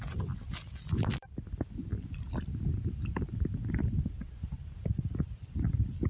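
Low rumble of wind buffeting a phone microphone, with small water splashes and handling knocks as a peacock bass is held at the surface by its lip. There is a sharp knock about half a second in.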